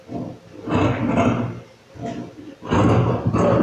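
Fabric scissors cutting through velvet and sequined fabric, with the cloth rustling as it is handled, in several rough bursts; the loudest come about half a second in and from about two and a half seconds in.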